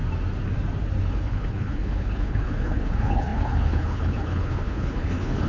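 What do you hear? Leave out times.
City street traffic at an intersection: a steady low rumble of cars passing and idling, with faint voices of passers-by mixed in.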